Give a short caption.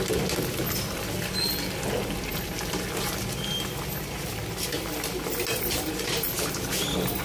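A metal spoon stirring vegetables in a pot of coconut milk.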